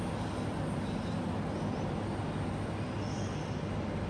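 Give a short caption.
Electric suburban passenger train rolling on rails: a steady rumble and wheel noise.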